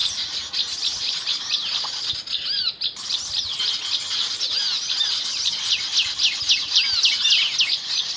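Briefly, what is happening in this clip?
Many small birds chirping rapidly in a dense, steady chorus of high, short notes.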